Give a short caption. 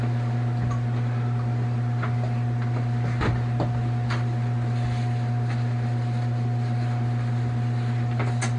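Steady low hum of a running kitchen appliance, with a few light clicks and taps of kitchenware.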